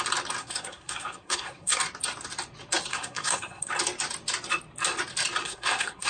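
Key turning in the cylinder of a Simplex L1000 lever lock to unscrew a piece from the lock, with irregular metallic clicks and the other keys on the ring jangling against the lever trim.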